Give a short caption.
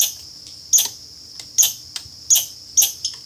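Red squirrel calling.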